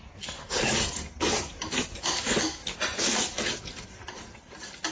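A person slurping thick wheat noodles: a string of short slurps about every half second, the loudest about a second in.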